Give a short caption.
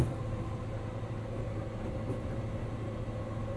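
Interior running sound of a 189-series EMU motor car at speed: the MT54 traction motors and gearing whine steadily over a low rumble, the pitch drifting slowly lower.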